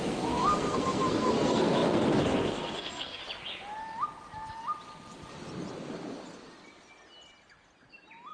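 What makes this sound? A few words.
waves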